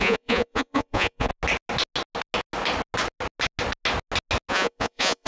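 Room sound with faint voices, chopped up by rapid, regular dropouts to silence about seven times a second: a faulty audio track.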